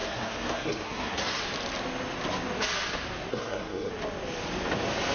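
Four-side-seal liquid packing machine running: a steady mechanical clatter, with two sharper noisy strokes about a second and a half apart.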